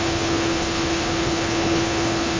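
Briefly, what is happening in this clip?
Steady electrical hum with a constant buzzing tone over even hiss, and two faint clicks: an empty audio track with only line noise from the tape transfer.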